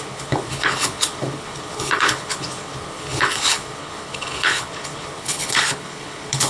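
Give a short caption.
Chef's knife chopping potatoes, carrots and onion into large chunks on a cutting board.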